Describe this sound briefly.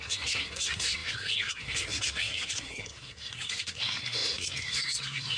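Several budgerigars chattering and chirping continuously, a dense mix of warbling calls and short sharp notes.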